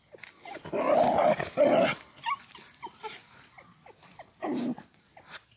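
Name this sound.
dog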